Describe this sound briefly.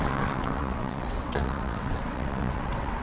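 City road traffic: a steady wash of passing cars with a deep, low rumble.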